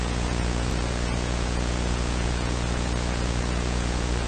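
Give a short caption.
Steady static hiss over a low electrical hum, like a broadcast channel that has lost its signal.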